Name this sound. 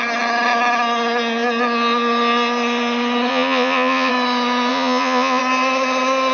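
RC boat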